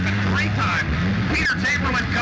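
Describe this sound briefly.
Motocross dirt bike engines racing, revving up and down over a steady low drone, loud throughout, with people's voices mixed in.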